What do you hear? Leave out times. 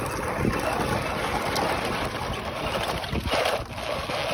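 RC pickup truck driving over gravel and dirt, its tyres crunching and its motor running, with wind buffeting the microphone.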